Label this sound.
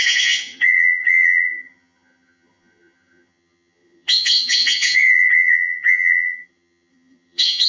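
leafbird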